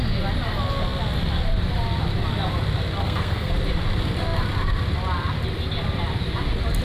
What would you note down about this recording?
In the street, In front of the traditional architecture, Traffic Sound